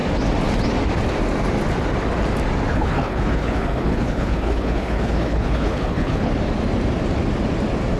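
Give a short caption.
Steady outdoor background noise, a low rumbling hiss without any distinct event.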